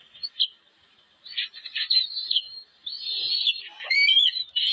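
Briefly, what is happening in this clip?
Eaglets chirping in the nest.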